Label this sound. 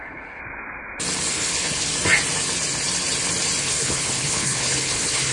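running water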